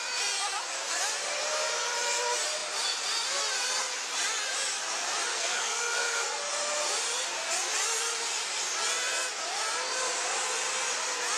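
Several radio-controlled off-road race cars running laps, their small high-revving engines whining up and down in overlapping pitches as they accelerate and brake around the track.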